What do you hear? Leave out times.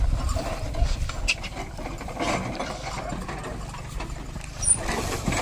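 A heavily loaded bullock cart creaking and rattling as the oxen pull it over rough ground.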